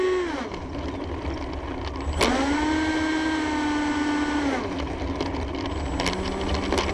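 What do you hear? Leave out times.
Whine of an R/C model F-16's motor and fan, heard close up from the plane's on-board camera. It is throttled up and down several times in short rises and falls.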